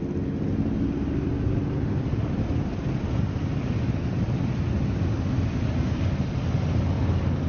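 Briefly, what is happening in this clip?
Many motorcycle engines running as a long procession of bikes rides past one after another, a continuous mixed rumble with single engines swelling and fading as they go by. Wind noise on the microphone runs under it.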